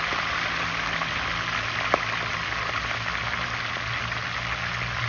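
Halved Caribbean spiny lobsters deep-frying in a pot of vegetable oil: a steady sizzling hiss with a single sharp pop about one and a half seconds in, and a low steady hum underneath.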